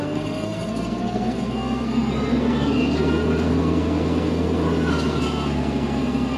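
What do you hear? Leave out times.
A vehicle engine running steadily.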